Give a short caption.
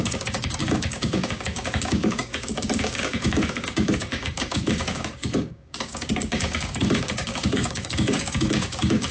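Continuous fast typing on a Royal Kludge RK87 tenkeyless mechanical keyboard with blue clicky switches: a dense stream of key clicks.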